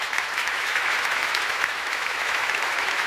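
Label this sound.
audience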